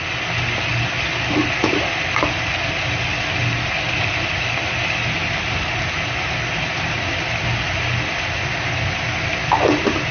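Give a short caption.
Soy sauce, garlic and sugar sauce simmering and sizzling steadily in a nonstick frying pan.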